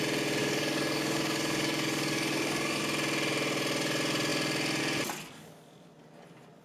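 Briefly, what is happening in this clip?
Scroll saw with a Pegas MGT5R blade running and cutting through a hard maple spoon blank.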